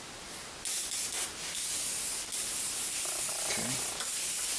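Airbrush spraying black paint: a few short hisses as the trigger is pulsed about half a second in, then a steady hiss of air and paint.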